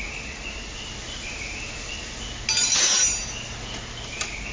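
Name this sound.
metal clink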